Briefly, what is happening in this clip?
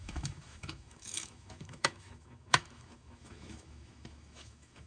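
Irregular sharp metallic clinks and knocks, about a dozen of them.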